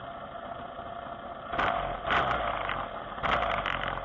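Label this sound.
vehicle engine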